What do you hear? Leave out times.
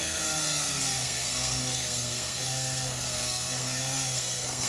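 Firefighters' gas-powered saw cutting into the steel body of a garbage truck.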